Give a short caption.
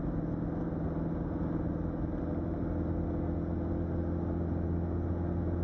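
Land Rover Defender 110's 300Tdi four-cylinder turbodiesel engine running steadily under light load, heard from inside the cab, its note creeping slowly higher.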